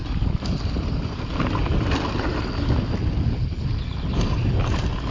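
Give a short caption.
Mountain bike riding over dirt singletrack: wind buffeting the action-camera microphone, with the tyres rolling over dirt and stones and the bike giving many small rattles and knocks.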